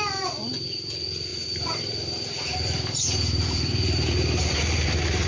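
A motorcycle engine running and growing steadily louder over the second half, as if drawing near. A brief voice-like call with a bending pitch comes at the very start.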